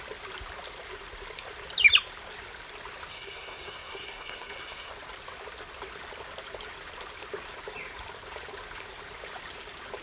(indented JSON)
{
  "title": "Shuangcheng Rd., Xindian Dist. - Bird and Stream",
  "date": "2012-01-18 16:36:00",
  "description": "Bird and Stream, Aircraft flying through\nZoom H4n + Rode NT4",
  "latitude": "24.94",
  "longitude": "121.50",
  "altitude": "217",
  "timezone": "Asia/Taipei"
}